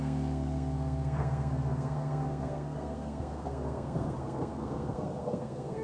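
A low, steady drone that fades about halfway through, giving way to a rolling rumble of thunder.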